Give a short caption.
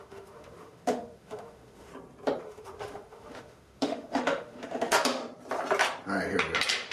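Metal scissor-blade tip turning a small screw in the hard plastic battery cover of a toy Infinity Gauntlet, used in place of a screwdriver.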